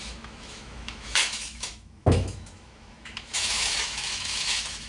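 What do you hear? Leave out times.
Lego combat robot's vertical spinner and drive motors humming steadily while it hits a Lego set, with repeated sharp plastic clatters and rattles as bricks are knocked loose and skitter across the concrete floor.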